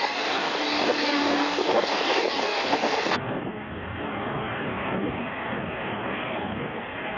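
Passenger train coaches rolling past, the wheels clicking over the rail joints. About three seconds in it cuts abruptly to street traffic, with an auto-rickshaw's small engine running steadily.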